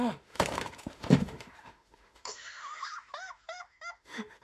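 A man's excited laughter: a few loud breathy bursts in the first second and a half, then a run of short, quick giggles.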